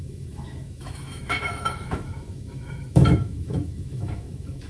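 Iron fireplace poker and screen clanking as a wood fire is tended: a few ringing metal clinks about one and a half seconds in, then a heavy knock about three seconds in and smaller knocks after it.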